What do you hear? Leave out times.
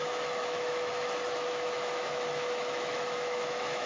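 A plastic blown film extrusion machine running, drawing film up its tower and winding it onto a roll: a steady mechanical noise with a constant whine.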